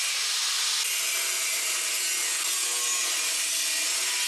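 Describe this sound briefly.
Angle grinder with a thin cut-off disc cutting through steel angle iron.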